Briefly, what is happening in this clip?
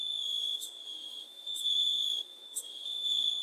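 Cricket chirping.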